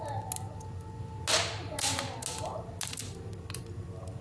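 Wood fire burning in a stove, crackling with a handful of sharp pops; the loudest comes about one and a half seconds in and trails off in a brief hiss.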